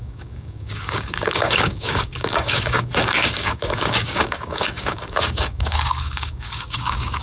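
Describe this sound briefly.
Glossy slime being squeezed, stretched and folded by hand, giving off dense crackling clicks and small pops.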